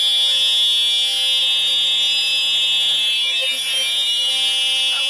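A loud, steady buzzing tone with many overtones, held unbroken, with a voice faintly over it near the end.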